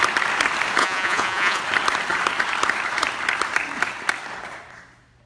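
Audience applauding with many hands clapping, thinning out and dying away about four and a half seconds in.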